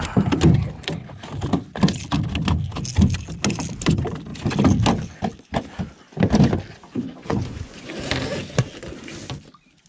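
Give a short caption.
A hooked largemouth bass splashing at the surface and being landed into an aluminium boat, where it thrashes.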